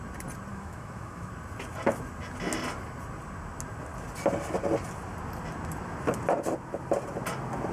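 Scattered light clicks and taps of soft mild steel wire and a small homemade metal wire clamp tool being handled, as the wire ends are threaded through the holes in the tool's rod.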